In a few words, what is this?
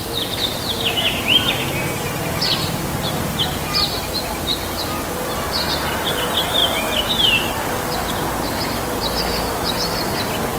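bird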